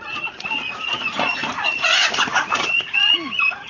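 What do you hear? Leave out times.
Turkeys gobbling in several loud, rattling bursts, with chickens clucking and calling throughout as they crowd around feed.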